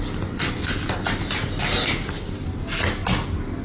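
A deck of tarot cards being shuffled by hand: a series of soft card clicks and flicks, the two sharpest close together about three seconds in.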